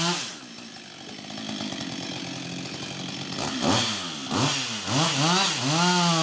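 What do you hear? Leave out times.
Husqvarna 562 XP two-stroke chainsaw revved in quick throttle blips, its pitch rising and falling again and again.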